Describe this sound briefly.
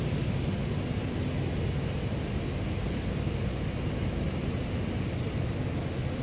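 Double-decker bus engines running as buses turn and pull away, over a steady hiss of heavy rain and tyres on wet tarmac.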